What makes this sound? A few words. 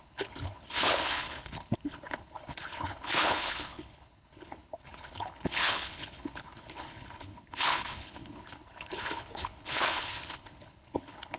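bucket bailing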